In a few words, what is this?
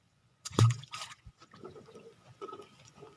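knock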